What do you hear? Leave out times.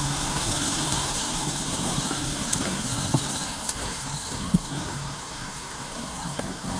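Enduro dirt bike engine running at low speed and idling as the bike rolls to a stop.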